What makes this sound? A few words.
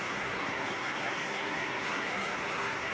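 freight train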